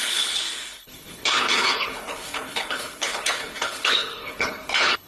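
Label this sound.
belt grinder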